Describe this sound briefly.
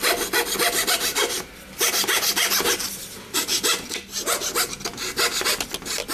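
Hand fretsaw with a thin fret blade cutting a thin wooden board in quick, even up-and-down strokes, pausing briefly a few times as the cut is steered around a curve.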